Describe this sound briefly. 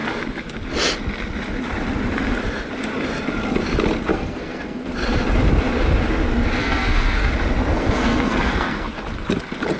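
Wind buffeting the microphone over the tyre and trail noise of an electric mountain bike rolling fast down a dirt singletrack.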